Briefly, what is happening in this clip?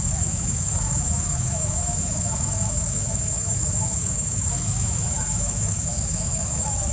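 Insects singing in a steady, unbroken high-pitched drone, over a low rumble.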